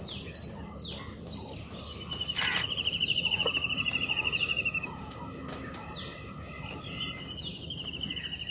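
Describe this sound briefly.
Wild birds calling over a steady high hiss.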